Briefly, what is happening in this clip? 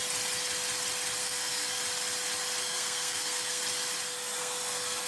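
A LEGO flat-four oscillating vacuum engine running fast on a vacuum cleaner's suction: the steady drone of the vacuum cleaner under the rapid clatter of the plastic cylinders and crankshaft.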